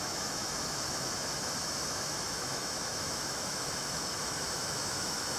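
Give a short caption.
Waterfall plunging into a rock pool: a loud, steady rush of falling water, hissy and bright, that does not change.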